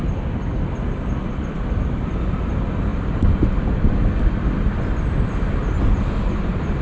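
Steady low rumble of outdoor background noise, with a single short sharp click a little after halfway.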